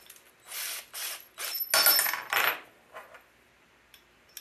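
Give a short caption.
Tools being handled on a wooden workbench: a cordless drill is picked up and a bit is fitted into its chuck, with scattered knocks and clicks.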